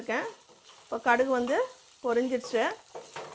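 Peanuts, green chillies and curry leaves sizzling in hot oil in a nonstick kadai, stirred with a wooden spatula. A person's voice sounds over it in several short phrases.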